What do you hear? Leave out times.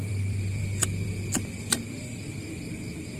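Crickets trilling steadily in the night, faint, with a few short sharp clicks now and then.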